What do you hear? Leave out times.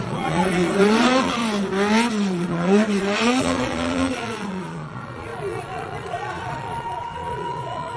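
Car engine revved hard.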